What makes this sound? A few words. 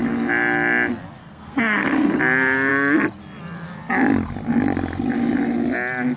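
alpaca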